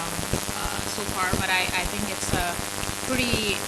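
A person's voice, speaking faintly over a steady crackling hiss on the recording.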